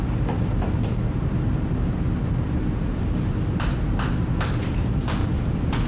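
Short scratchy strokes of writing on a board: a few quick strokes in the first second and more about four to five seconds in, over a steady room rumble and hiss.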